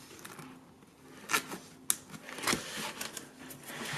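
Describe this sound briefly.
Plastic shipping mailer being torn open and handled, crinkling as the product is pulled out.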